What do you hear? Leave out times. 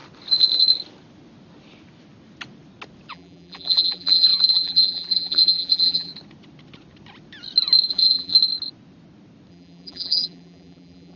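Small brass falconry bell on a shikra jingling in repeated bursts as the hawk tugs at and plucks its quail kill.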